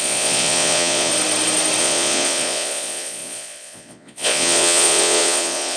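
Electric drill boring a small pilot hole through the wooden back rail of a base cabinet into a wall stud. The motor runs, winds down and stops about three and a half seconds in, then starts again, speeds up and slows to a stop near the end.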